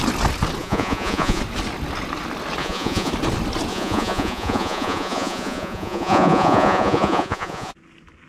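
Mountain bike ridden fast down a rough dirt trail, heard from a camera on the bike or rider: tyres rolling over dirt and roots, the bike rattling and knocking, and wind rushing past the microphone, louder for about a second around six seconds in. It cuts off suddenly near the end, leaving faint outdoor background.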